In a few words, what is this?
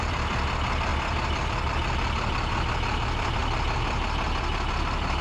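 diesel engine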